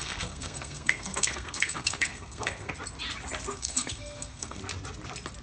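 A dog whimpering in short, high whines, among scattered light clicks and knocks.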